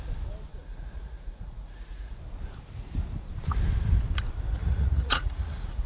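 Wind rumbling on the microphone over the rustle of fishing tackle being handled, with two sharp clicks of small tackle parts near the end.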